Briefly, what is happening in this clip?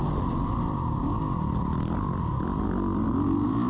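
Motocross dirt bike engine running hard, its pitch sweeping up and dropping back over and over as the throttle opens and closes around the track.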